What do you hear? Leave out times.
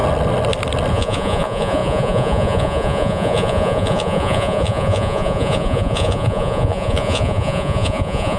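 Steady wind rush and tyre noise picked up by a bike-mounted action camera on a road bike at speed, with frequent small clicks and rattles as the mount is jolted by the road surface.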